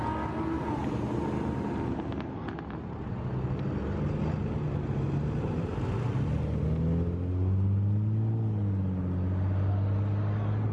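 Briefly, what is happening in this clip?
A car engine revving hard and accelerating.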